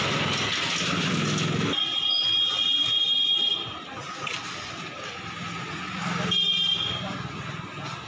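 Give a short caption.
Street traffic with vehicle horns honking several times.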